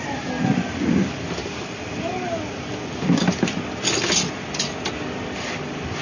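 Small metal hand tools clinking and jangling, with a flurry of sharp clinks about three and a half to five seconds in. The clinks come as the tappet (valve) clearances of a push-rod motorcycle engine are being set with a feeler gauge.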